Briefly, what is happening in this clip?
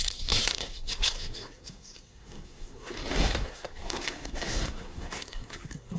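Dry plant material crackling, rustling and tearing in irregular bursts, with a few sharp snaps.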